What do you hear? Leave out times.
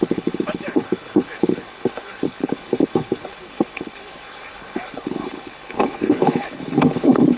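Indistinct voices talking on and off, mixed with sharp clicks and knocks.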